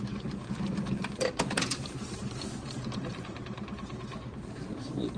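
A steady low mechanical hum, with a few sharp clicks a little over a second in.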